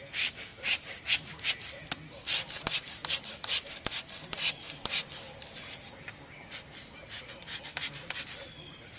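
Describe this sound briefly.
Hand trigger spray bottle squirting wheel cleaner onto an alloy wheel.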